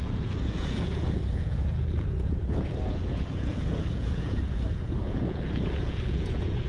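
Wind buffeting the microphone over the steady low rumble of a sportfishing boat and the sea around it.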